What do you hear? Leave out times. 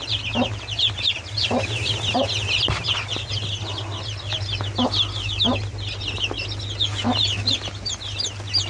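A large brood of chicks peeping continuously in a dense high chatter.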